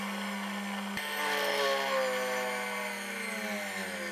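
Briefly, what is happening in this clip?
Bench drill press starting up abruptly, its motor running with a steady hum while a small twist drill bit cuts into a small metal lighter part, with wavering squeals from the bit as it bites.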